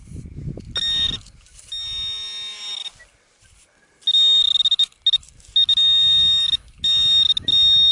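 Minelab Equinox 800 metal detector sounding its target tone: a series of separate wavering beeps, the loudest from about four seconds in, each lasting around a second, as the coil is swept back and forth over a target reading 14–15.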